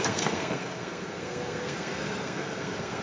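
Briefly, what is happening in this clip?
Cabin noise of a Boeing 777-223ER on the runway at landing.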